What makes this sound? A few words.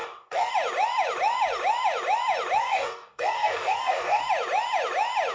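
alarm siren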